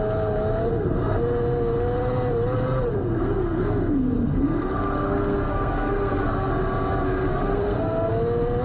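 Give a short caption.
On-board sound of a non-wing dirt sprint car's engine at racing speed.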